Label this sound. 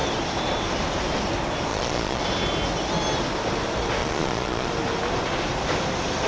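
ambient noise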